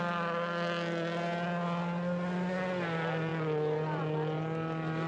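Folk-race cars' engines running hard at high revs, several engine notes overlapping in a steady drone that drops slightly in pitch about two and a half seconds in.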